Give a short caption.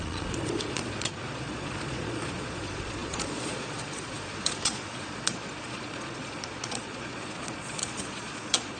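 Irregular small metallic clicks and ticks of a lock pick and tension wrench working the pins inside the keyway of a CISA 220/50 pin-tumbler padlock loaded with spool pins, during single-pin picking.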